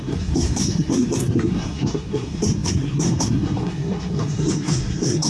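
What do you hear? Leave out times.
Empty timber wagons of a freight train rolling past.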